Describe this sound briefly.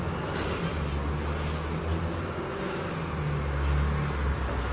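Engine of a tracked M677 Lance missile transport running as the vehicle manoeuvres, its pitch rising and falling.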